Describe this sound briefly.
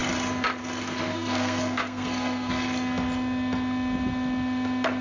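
A hand chisel cutting and scraping into a wooden plank while carving a relief pattern, giving scattered sharp clicks and scratchy scraping. A steady low hum runs underneath.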